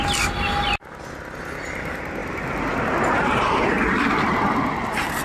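A road vehicle passing on the highway. Its noise swells to a peak about three and a half seconds in and then fades away.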